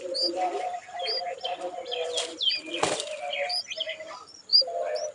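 Birds calling: short high chirps repeated every second or so, over a lower, broken run of longer notes. Two brief knocks come about two and a half seconds in.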